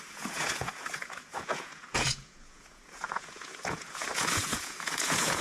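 Footsteps through tall grass and brush, the stems rustling and scraping in an uneven rhythm, with a sharp crack about two seconds in.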